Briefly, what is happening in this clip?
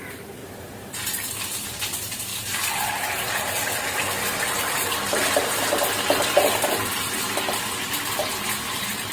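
Spoonfuls of dosa-batter bonda batter dropped into hot oil in a cast-iron kadai, sizzling steadily as the oil froths around them.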